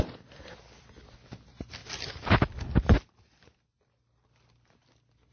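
Cardboard box and packing being torn open and crinkled, with a sharp knock early on and a cluster of loud knocks a little before the middle. The sound then cuts off suddenly to silence for the last couple of seconds.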